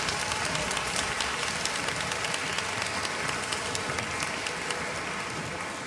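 Audience applauding steadily, a dense clatter of many hands clapping that starts to die down near the end.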